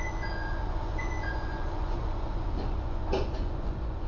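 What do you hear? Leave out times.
Diesel engine of a Kanto Railway KiHa 5000 railcar idling with a steady hum while the car stands still, heard from inside.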